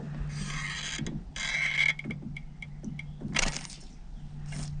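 Spinning fishing reel's mechanism whirring in two short spells, with a thin whine in the second, then two sharp clicks about three and a half and four and a half seconds in, as a jig is shot under a dock and the line worked.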